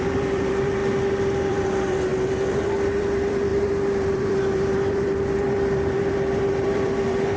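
Somero S-22EZ laser screed with a Broom+Cure attachment running steadily: a constant whine over an even machine noise.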